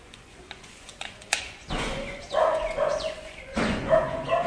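A dog barking and yelping several times in the background, starting about two seconds in. A few light clicks come before it.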